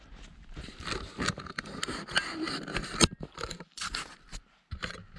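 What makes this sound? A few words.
footsteps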